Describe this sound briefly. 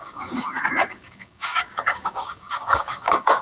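Small pieces being pressed out of a thin wooden 3D-puzzle sheet: light scraping and rustling of the sheet in the hands, broken by a series of short sharp snaps.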